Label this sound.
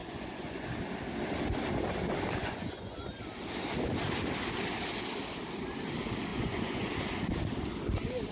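blowhole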